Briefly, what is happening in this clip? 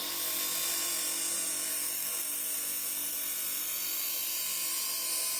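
Bench grinder motor running with a steady whine while a steel knife blank is ground against the wheel to cut the blade bevel, a loud hissing grind.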